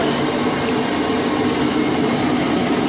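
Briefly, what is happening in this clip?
DCZ70 CNC flatbed cutter running while it cuts corrugated board: a steady machine whine and hum.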